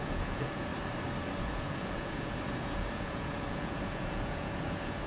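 Boeing 747-400 flight-deck noise at the start of the takeoff roll: a steady rumble of the engines and the wheels on the runway, with a faint steady whine.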